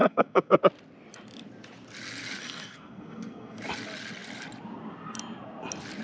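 A spinning reel cranked by hand in short spells, a light whirring of its gears and bail, after a quick run of short voiced syllables that stops about half a second in.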